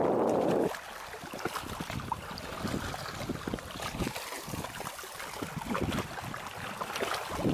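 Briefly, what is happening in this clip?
Wind buffeting the microphone.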